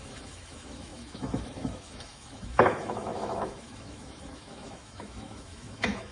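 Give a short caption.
Kitchen handling noises: a scattering of sharp knocks and clatters from pans and a wooden spoon on a gas stove, along with a cupboard door opening and closing.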